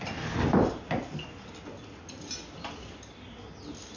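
A loud scrape and thump about a second in, as a chair is drawn up to a table, then a few light clinks of spoons against soup bowls.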